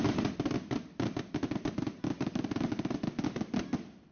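A string of firecrackers going off in rapid succession, a dense, loud run of bangs that stops about four seconds in, with one last bang just after.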